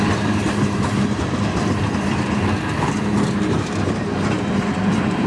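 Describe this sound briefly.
Freight cars of a mixed manifest train rolling past close by: a loud, steady running noise of steel wheels on the rails.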